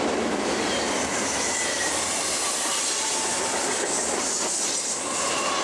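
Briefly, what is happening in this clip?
Freight cars rolling past at speed: a steady rumble and clatter of steel wheels on rail.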